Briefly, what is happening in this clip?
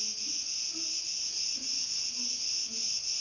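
Steady, high-pitched insect chorus.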